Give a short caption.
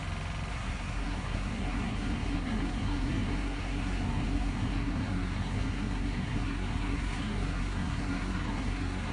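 Heavy engine running steadily as a crane hoists a hydraulic clamshell dredging grab out of the water.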